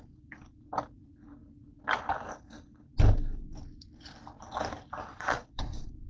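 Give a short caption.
Off-camera kitchen handling.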